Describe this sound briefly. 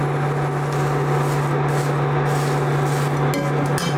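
A wooden spatula and a slotted metal spoon stirring and scraping dry fried poha flakes, nuts and curry leaves around a steel pan, with scattered light scrapes and taps. Under it runs a steady low hum.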